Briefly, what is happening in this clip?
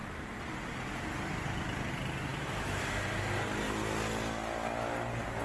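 Road traffic: car engines passing close by, their pitch rising and falling over a steady low engine rumble.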